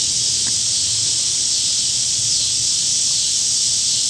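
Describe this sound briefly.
Steady high-pitched hiss with a faint low hum underneath, unchanging throughout.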